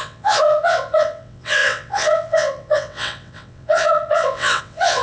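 A woman's voice in a run of short, high-pitched, breathy outbursts without words, two or three a second.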